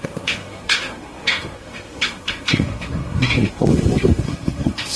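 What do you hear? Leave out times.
Scattered clicks and knocks with a few dull thumps as someone moves about inside and around a large SUV, handling its seats, doors and tailgate.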